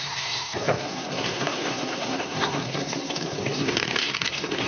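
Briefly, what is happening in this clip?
Groceries and their plastic packaging being handled on a wooden board, with short rustles and knocks.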